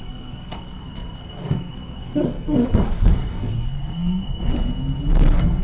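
Interior of an R42 subway car: a few knocks, then the traction motors whine, climbing steadily in pitch and growing louder as the train accelerates.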